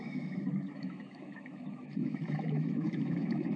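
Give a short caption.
Scuba diver breathing through a regulator underwater.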